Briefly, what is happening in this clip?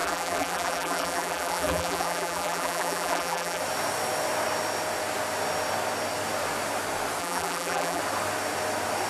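Vacuum cleaner running steadily: a constant rush of air with a steady whine through it and a few brief faint clicks.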